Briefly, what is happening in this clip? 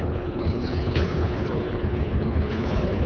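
A ball bouncing on a gym floor amid steady background noise of a large hall, with scattered knocks and a few short high squeaks.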